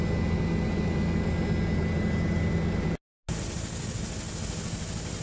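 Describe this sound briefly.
Steady engine and road noise from a running vehicle.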